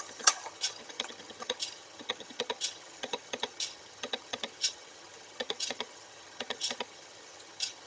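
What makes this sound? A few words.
clicking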